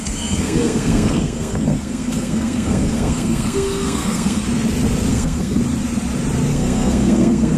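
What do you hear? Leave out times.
Electric hand drill boring a small hole into a wooden grip.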